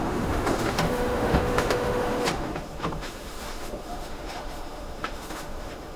JHB Building, Oxford Brookes University - Headington Campus, Gipsy Lane, Oxford, Oxfordshire OX3 0BP - Photocopying in the LIbrary
Photocopying things in the Oxford Brookes Library for a workshop I'm giving in a week's time. I can't actually see the JHB building on the Satellite view as the view seems not to have been updated since the new building work has finished, but I'm pretty sure the sound is in the correct place in relation to the recognisable (and remaining) architectural features of the campus. The new JHB building is all open plan with very high ceilings, so chatter drifts in when there are pauses in the techno rhythms of the photocopier.
Oxford, Oxfordshire, UK, 1 April 2014, ~14:00